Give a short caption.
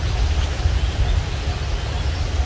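Steady outdoor background noise.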